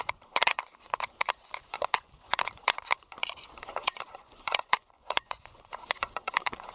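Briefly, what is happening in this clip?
Mountain bike clattering and rattling as it rides down a rough dirt trail, with many irregular sharp knocks as it jolts over bumps.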